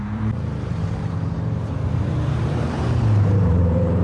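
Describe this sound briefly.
Modified Japanese performance cars, Mitsubishi Lancer Evolutions among them, accelerating hard away one after another. Each engine note rises in pitch, drops at a gear change and climbs again, several times over.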